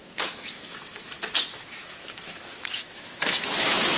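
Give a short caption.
A few soft knocks.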